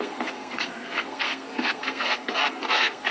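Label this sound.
hand rubbing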